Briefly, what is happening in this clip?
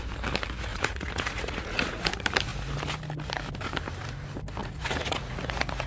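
Brown kraft-paper bag crinkling and crumpling as it is handled and opened by hand, an irregular run of rustles with a few sharper, louder crackles.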